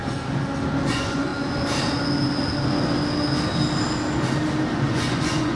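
Berlin S-Bahn electric train running along the elevated viaduct, heard from inside the carriage: a steady rumble of wheels on rails. About two seconds in, a high, thin wheel squeal sets in and lasts about two seconds, with a couple of sharp clicks just before it.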